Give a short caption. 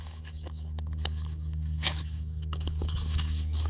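Scattered crackles, scrapes and clicks of a plastic plant pot being pressed into and handled in loose potting soil, over a steady low hum.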